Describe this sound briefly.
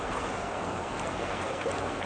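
Fast, shallow mountain river rushing steadily over riffles.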